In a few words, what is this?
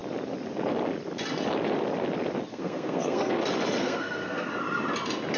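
horse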